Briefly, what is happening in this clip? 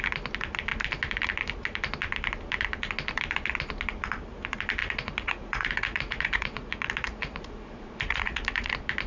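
Steady typing on a Leobog Hi75 mechanical keyboard fitted with "Cowbell" frankenswitches: Holy Panda stems in Zifriend Panda Silent housings. A dense run of key clacks, broken by a few brief pauses.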